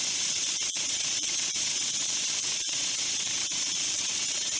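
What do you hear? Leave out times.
Pneumatic impact wrench running in one long steady burst with a loud air hiss, drawing a new wheel stud into the hub through a lug-nut stud installer.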